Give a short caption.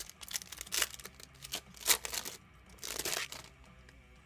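Foil wrapper of a Panini Mosaic basketball card pack being torn open and crinkled: a string of quick rips and crackles.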